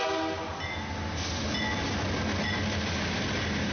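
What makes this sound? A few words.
freight train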